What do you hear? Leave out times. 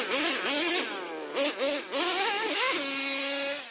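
Traxxas T-Maxx nitro RC truck's modified 3.3 two-stroke glow engine with a drilled-out resonator pipe, revving up and down over and over as it is driven, with a few short spells of steady high-pitched running.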